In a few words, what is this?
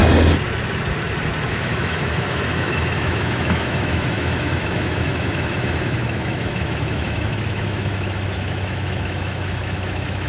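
rifle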